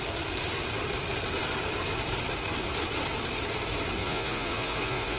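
A pistil waterfall firework burning with a steady, even hiss.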